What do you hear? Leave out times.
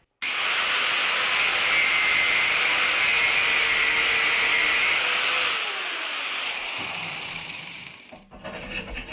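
Hand hacksaw cutting through a metal tube clamped in a bench vise, in a run of quick rasping strokes.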